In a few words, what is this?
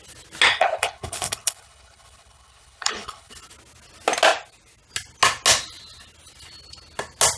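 hammer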